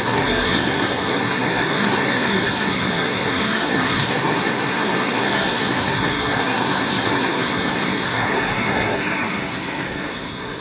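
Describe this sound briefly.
ÖBB Railjet passenger train passing.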